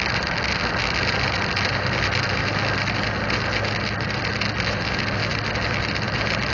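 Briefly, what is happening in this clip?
Motorcycle engine running steadily while riding, under dense wind and road noise, with many small clicks, as picked up by a camera mounted on the bike.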